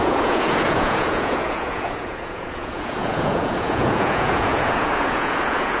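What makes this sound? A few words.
waves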